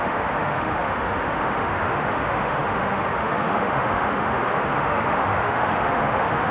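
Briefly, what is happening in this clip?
Outdoor night ambience: a steady rushing noise, like distant traffic, that slowly swells.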